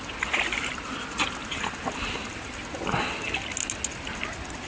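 A hooked smallmouth bass splashing at the water's surface as it is drawn in to be grabbed by hand. A sharp click comes about one and a half seconds in, and a quick run of ticks near the four-second mark.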